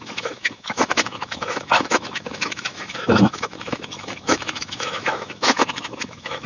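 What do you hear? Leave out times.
A person eating chilli-hot noodles fast: irregular slurps, chewing and breaths in quick succession, fairly quiet.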